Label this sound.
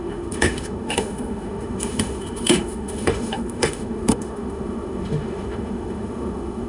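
chopsticks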